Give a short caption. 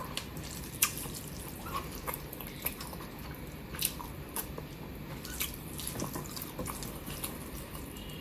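Close-miked eating by hand: fingers mixing rice with runny chicken curry, and chewing, heard as many scattered short wet clicks and smacks over a steady low hum.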